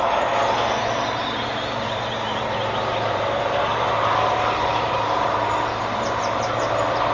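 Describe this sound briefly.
Class 55 Deltic locomotive under power, its Napier Deltic two-stroke diesel engines giving a steady drone.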